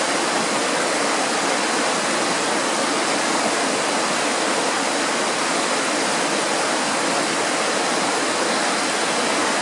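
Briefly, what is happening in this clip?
Kirowa Woda, a Tatra mountain stream, rushing in a steady, unbroken wash of water.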